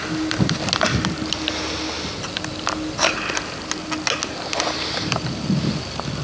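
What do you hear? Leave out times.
Irregular sharp clicks and crackles, a dozen or so scattered unevenly, over a faint steady hum.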